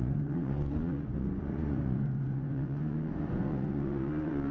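Porsche 718 Cayman's 2.0-litre turbocharged flat-four pulling hard under acceleration in sport mode, loud, with its pitch rising steadily through the gear. Heard from inside the cabin.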